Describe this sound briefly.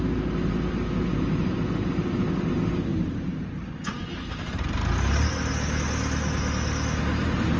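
JCB 4CX backhoe loader's diesel engine running steadily under hydraulic load as the backhoe arm digs and swings.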